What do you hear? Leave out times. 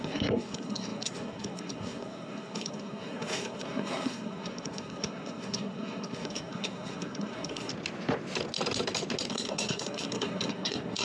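Small clicks, taps and rattles of metal and plastic parts being handled while an aluminium laser-engraver frame is assembled.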